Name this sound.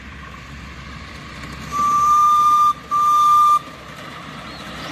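steam locomotive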